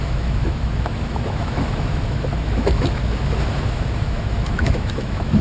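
Bass boat sitting on the water: a steady low rumble with a few faint taps and ticks on the hull and deck.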